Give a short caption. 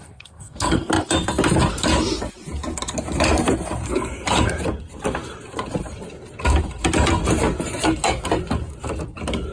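Irregular clicks, knocks and rattles of a fuel pump module being worked by hand into its tank opening while the lock ring is fitted over it.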